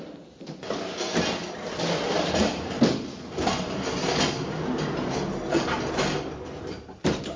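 Pallet jack being pulled across a truck trailer's floor, its wheels rumbling and clattering with repeated knocks as it rolls, and a brief steady whine near the end.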